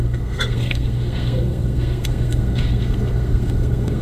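A steady low hum runs throughout, with a few faint light metal clicks as an open-end wrench works a bolt on a motorcycle fork leg.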